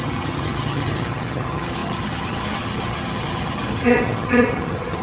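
Colouring tool scratching over paper in small, quick circular strokes as a flower petal is coloured in. Two short pitched sounds come about four seconds in.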